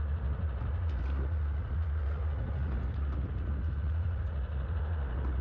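A boat's engine running with a steady low drone, under a wash of wind and water noise.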